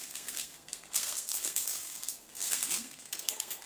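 Plastic wrapper of a Samyang instant-noodle packet crinkling as it is handled, in short irregular rustles.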